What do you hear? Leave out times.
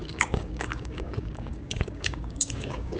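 A person eating close to the microphone.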